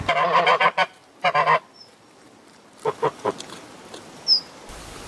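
Domestic poultry giving two wavering honking calls, then a few sharp taps of beaks pecking at a hollowed marrow.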